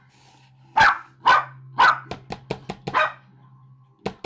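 Pomeranian barking: four sharp barks about half a second apart, with quicker short yaps between them and again near the end.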